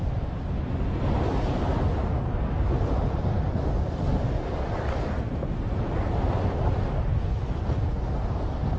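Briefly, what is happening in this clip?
Wind buffeting the camera microphone of a skier running down a groomed slope.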